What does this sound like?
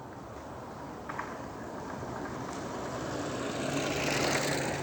Sound effects > Vehicles
Bicycle pass right to left HZA
iPhone 16 stereo recording of a bicycle passing.
pedaling, bicycle, cycle